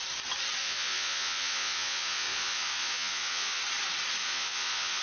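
Diced pumpkin and onion sizzling steadily in butter in a frying pan.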